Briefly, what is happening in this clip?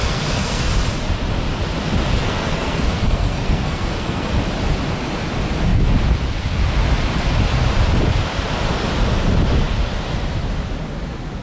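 Waterfall: a steady, loud rush of falling water.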